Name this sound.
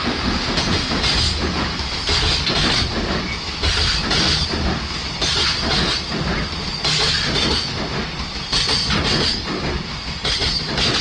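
freight train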